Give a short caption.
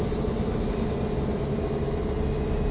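Neoplan N4516 Centroliner Evolution city bus heard from on board: the engine runs with a steady hum.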